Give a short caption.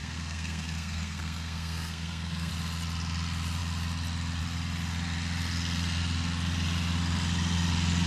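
Engine and propeller of a homebuilt wood-and-fabric biplane at takeoff power on its grass takeoff roll, a steady drone growing louder as the plane comes closer.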